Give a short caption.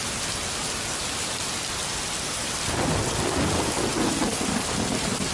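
Heavy rain falling steadily in a thunderstorm, with low rolling thunder.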